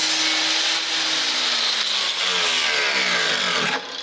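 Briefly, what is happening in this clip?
Electric angle grinder running on the edge of a steel car fender, stripping paint back from the area to be welded, with a steady motor whine and hissing grinding noise.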